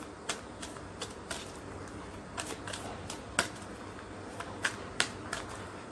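Rider-Waite tarot deck being shuffled by hand, overhand: the cards slipping and tapping against each other in faint, irregular sharp clicks, a few a second.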